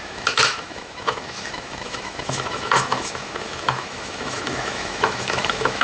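Screwdriver working screws out of the plastic casing of a Kirby G4 vacuum: scattered, irregular sharp clicks and light knocks of metal on screw and plastic as the machine is handled and taken apart.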